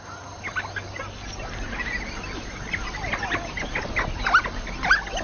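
African wild dogs twittering: a quick string of short, high-pitched chirps and squeaks, starting just under a second in and getting busier later on.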